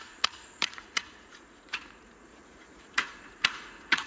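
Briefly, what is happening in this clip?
A wooden board rammed down into the soil at the foot of a metal fence post to tamp it.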